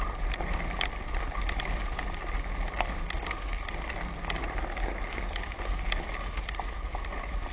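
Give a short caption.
A moving vehicle's tyres roll over a dirt and gravel track: a steady low rumble and gravel crunch, scattered small clicks and rattles, and a steady whine.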